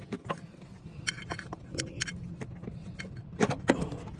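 Scattered metallic clinks, knocks and scrapes from tools and hands working the deck-engagement spring and cable hardware under a riding mower, over a steady low hum.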